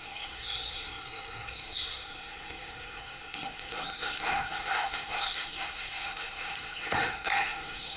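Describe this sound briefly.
A few sharp knife clicks on a wooden cutting board while ladyfinger biscuits are cut.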